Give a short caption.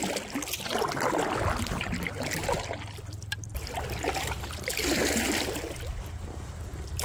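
Canoe paddle strokes.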